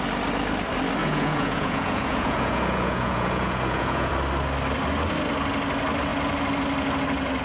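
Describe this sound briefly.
Diesel engine of a 6x6 Mercedes-Benz off-road trials truck running under load as it crawls over rough ground, the revs rising and falling.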